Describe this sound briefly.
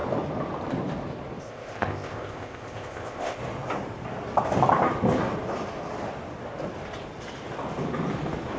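Bowling alley ambience: indistinct voices of nearby bowlers, with occasional sharp knocks of balls and pins.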